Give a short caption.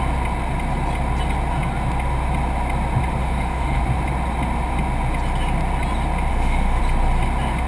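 Steady road noise inside a moving car's cabin: tyre and engine drone with a strong low rumble.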